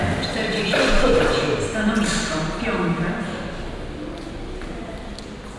Poznan, Piatkowo district - PKO bank
(binaural) ambience of a specious hall where bank individual customers get their business handled. (sony d50 + luhd pm01bin)
Poznań, Poland, 21 September 2015, ~14:00